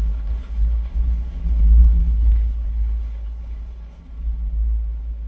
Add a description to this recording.
small microphones placed in vertical metallic tube. play of wind and resonances